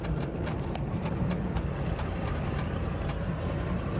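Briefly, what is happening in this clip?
Ford diesel truck engine running with no exhaust system or muffler, heard from inside the cab while driving.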